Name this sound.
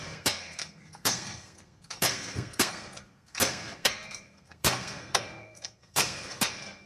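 hammer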